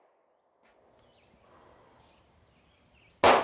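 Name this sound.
pistol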